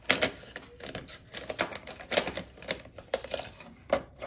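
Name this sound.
clicking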